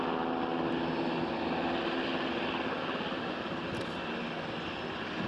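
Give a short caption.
Sikorsky UH-60 Black Hawk helicopter in flight, its rotors and twin turboshaft engines making a steady, dense noise that swells and eases slowly in loudness.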